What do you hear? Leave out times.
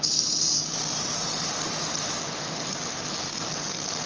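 Seasoned bone-in pork chop laid into a smoking-hot pan of clarified butter, sizzling.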